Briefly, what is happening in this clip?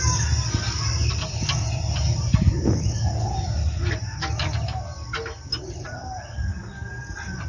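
Birds calling in the background, a few short curved calls early on and more here and there later, with scattered light clicks and taps from hand work on an engine, over a steady low rumble.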